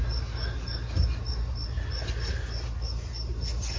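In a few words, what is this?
cricket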